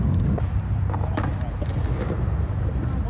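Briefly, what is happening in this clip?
Skateboard wheels rolling on smooth concrete with a steady low rumble. Many sharp wooden clacks sound over it, from the board popping, hitting and sliding on a concrete ledge, and landing.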